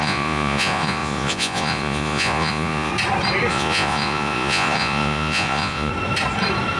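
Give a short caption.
Metra commuter train running at speed, heard from the cab car.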